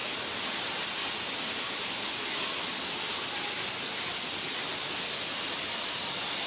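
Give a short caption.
Canning production line machinery running, heard as a steady, loud hiss with no distinct rhythm or separate clanks.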